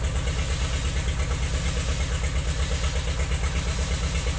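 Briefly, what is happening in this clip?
Engine of a 'wing' log skidder running.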